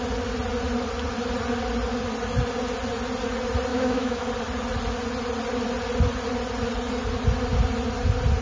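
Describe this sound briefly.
Honeybees buzzing in numbers as they fly around and feed at a pollen feeder: a steady, even hum. A few sharp ticks stand out.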